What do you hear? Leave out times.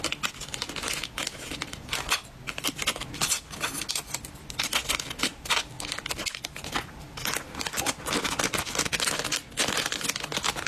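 Thin plastic packaging crinkling and rustling in the hands, with small clicks and taps, as wrapped candies and trinkets are packed into clear plastic bags.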